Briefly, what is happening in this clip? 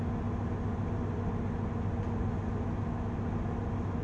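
Ship's diesel generator engines running loud and steady in the engine room.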